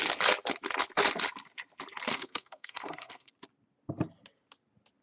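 Foil trading-card pack wrapper being torn open and crumpled by hand: a dense run of crinkling for about the first three seconds, thinning to a few scattered light clicks near the end.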